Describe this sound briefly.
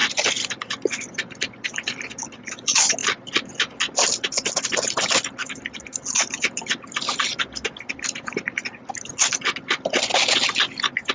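Lay's Texas BBQ potato chips being bitten and chewed close to the microphone: irregular sharp crunches and crackles.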